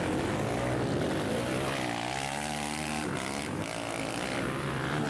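Off-road motorcycle engines racing on a velocross track, with one bike's engine revving up and back down in the middle.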